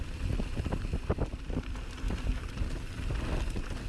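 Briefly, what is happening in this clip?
Mountain bike ridden over a rough dirt singletrack: wind rushing over the microphone and tyre rumble, with frequent sharp knocks and rattles as the bike hits bumps.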